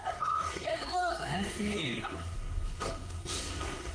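Short high-pitched vocal sounds echoing in a large hall, then two sharp knocks about half a second apart near the end as dancers drop onto the studio floor.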